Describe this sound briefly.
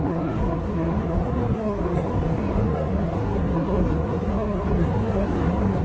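Cab sound of a DB class 140 (E 40) electric locomotive under way with a freight train.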